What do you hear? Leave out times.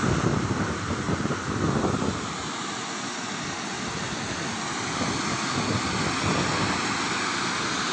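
A 2000 GPM fire water monitor discharging a wide fog spray: a loud, steady rushing hiss of water whose tone slowly shifts.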